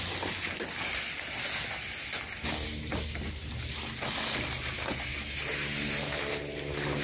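Backpack sprayer's nozzle hissing as it sprays a fine mist over cacao trees, with a few light clicks. A steady low hum comes in about two and a half seconds in.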